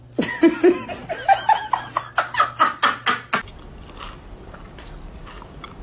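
A woman laughing in a quick run of pitched bursts, about four a second, climbing higher in pitch over about three seconds and then cut off sharply. After the cut, faint munching follows.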